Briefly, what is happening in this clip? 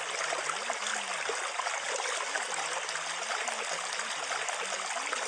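Steady rainfall, a dense even patter, with a faint low tone wavering up and down underneath.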